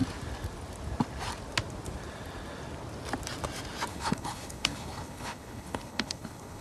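Knife sawing through the hard crust of a Dutch-oven-baked loaf on a wooden cutting board: irregular crackles and scrapes as the crust breaks under the blade.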